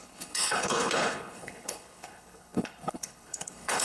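A wrench tightening the top nut of a snowmobile's pogo-stick ski suspension, making a series of sharp metallic clicks about half a second apart. The clicks come quicker and louder near the end.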